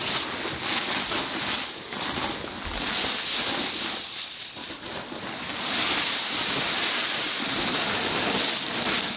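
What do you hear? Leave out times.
Chopped straw for oyster mushroom substrate pouring out of a sack into a wooden bin.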